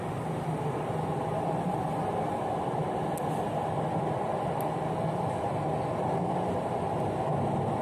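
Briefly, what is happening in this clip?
Jakarta MRT train running steadily, heard from inside the passenger car: a continuous rumble and hum of the moving train.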